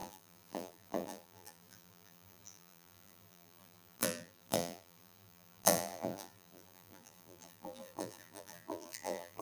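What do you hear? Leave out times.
Screwdriver and wire clicking against the terminal screws of a small magnetic contactor as a wire is fastened onto a terminal.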